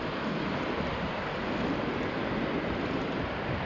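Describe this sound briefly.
Shallow Baltic Sea surf washing in, with steady wind noise on the microphone.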